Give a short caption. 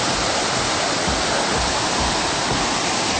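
Fast river water rushing over rocks through shallow rapids: a steady, even rushing noise.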